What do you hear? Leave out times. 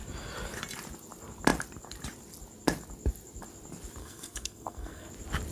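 Close-up eating sounds of rice mixed with kadhi, eaten by hand: wet chewing and lip smacking, with many short clicks and fingers squishing the rice against a steel plate.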